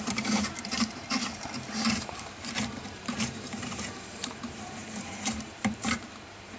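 A savannah monitor lizard chewing a piece of raw chicken breast: irregular wet clicks and smacks of its jaws, a few each second, with two sharper clicks about five and a half seconds in.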